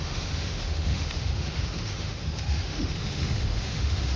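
Heavy rain pelting a car's windshield and roof, heard from inside the moving car over a steady low rumble of road noise.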